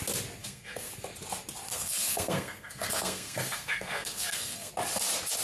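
A dog's short whines amid scuffling and a run of scattered thumps as it plays with a football.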